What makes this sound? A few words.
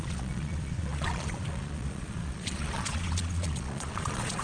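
sea waves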